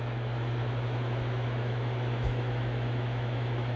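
Steady low hum with an even hiss of background room tone, and one faint soft tap about two and a half seconds in.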